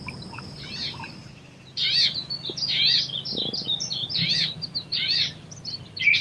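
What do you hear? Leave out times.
Several songbirds singing and chirping outdoors, with quick trills and runs of rapidly repeated notes.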